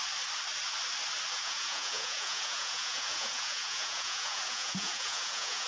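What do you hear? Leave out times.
Steady rushing noise of running water.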